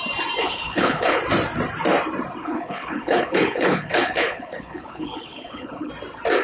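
Small metal screws and the lock's metal mounting plate clicking and tapping as the screws are fitted by hand into the plate's holes. There is a quick cluster of clicks in the first half and one more sharp knock near the end.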